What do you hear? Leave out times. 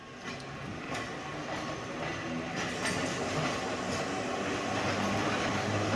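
Manx Electric Railway tram, power car 32 hauling trailer 57, running past close by. Its electric motors hum at a steady low pitch and its wheels click over the rail joints.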